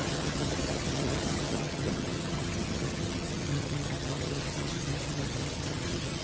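Loud, steady storm noise of wind and rain with a deep low rumble, without distinct thunderclaps.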